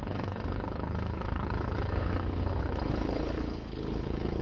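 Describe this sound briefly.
Crosskart engine heard from the inboard camera, revving hard and dropping back again and again through gear changes.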